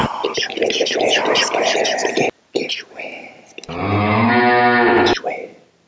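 Hushed whispering for about two seconds, then after a short pause a single long, low moo, like a cow's, lasting about a second and a half. The moo is the loudest sound.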